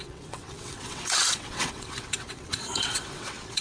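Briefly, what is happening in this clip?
Light metallic clicks and clinks of a socket and bolt being worked loose from an engine's rocker gear.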